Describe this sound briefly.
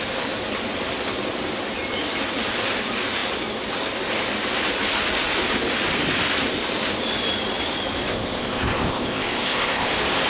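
Storm wind and heavy rain: a loud, steady rushing noise, with wind buffeting the microphone. A single sharp knock comes late on.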